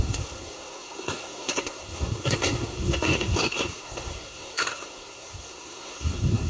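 Metal camping cookware clinking and scraping as a small camp stove, pot and lid are handled and set down, in a series of light knocks, the sharpest about five seconds in.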